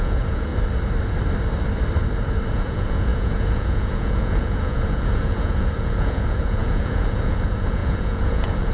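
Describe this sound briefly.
2016 KTM 390 motorcycle's single-cylinder engine running steadily while riding at an even speed, its pitch holding level, with a dense low rush of wind and road noise underneath.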